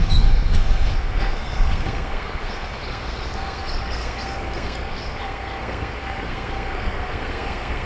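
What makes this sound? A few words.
level crossing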